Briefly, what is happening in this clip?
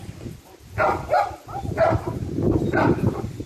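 Dog barking in short, sharp barks, about ten of them in two bunches with a brief pause between.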